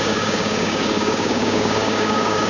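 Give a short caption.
Aerospatiale AS332L1 Super Puma helicopter hovering low, its twin turboshaft engines and rotors running steadily: an even drone with a constant whine on top.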